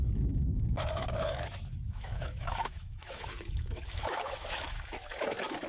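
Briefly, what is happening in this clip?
Hand ice auger churning slush and water in a freshly drilled hole through lake ice.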